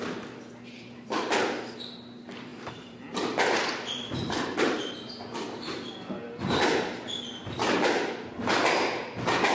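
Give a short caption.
A squash rally.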